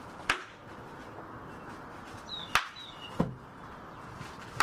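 Bubble wrap popping: three sharp, single pops spread across a few seconds and a duller fourth one, as it is burst underfoot.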